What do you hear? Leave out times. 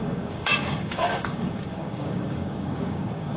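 Wooden slotted spoon scooping cooked shawarma meat out of a frying pan onto a wooden plate.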